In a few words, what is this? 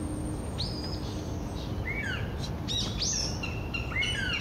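goshawk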